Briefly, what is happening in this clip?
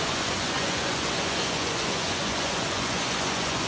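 Torrential rain pouring down onto a flooded pavement and streaming off the edge of an awning: a loud, steady rush of water.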